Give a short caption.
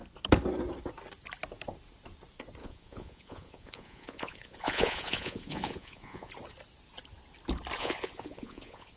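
Hooked flathead thrashing at the surface beside a plastic kayak: irregular splashes and thunks.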